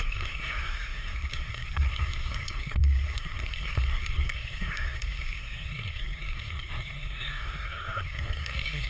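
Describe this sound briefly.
Wind rumbling on a helmet-mounted camera's microphone.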